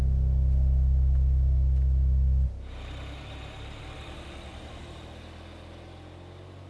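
A loud, deep, steady drone cuts off suddenly about two and a half seconds in, leaving the sound of a Fiat Toro pickup truck driving away, fading steadily as it recedes.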